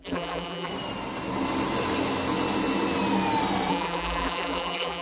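Cordless drill running a stepped pocket-hole bit through a Kreg jig's drill guide into wood. It starts sharply, grows louder after about a second and a half, dips briefly in pitch about three and a half seconds in, then stops abruptly.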